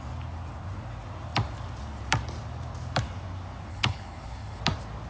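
Basketball dribbled on a concrete sidewalk: five bounces at an even pace, a little under one a second.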